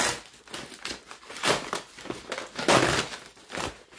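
Parcel packaging crinkling and rustling as it is handled and torn open, in several bursts, with the loudest about a third and three-quarters of the way through.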